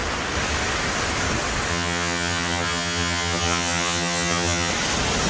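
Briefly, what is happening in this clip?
McArthur-Burney Falls pouring into its plunge pool: a loud, steady rush of falling water.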